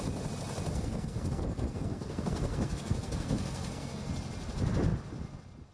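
A crop-spraying helicopter fitted with spray booms flying low nearby, its main rotor beating steadily over the engine noise. The sound fades out near the end.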